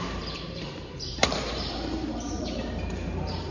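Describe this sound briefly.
Badminton rackets striking a shuttlecock during a rally: three sharp hits.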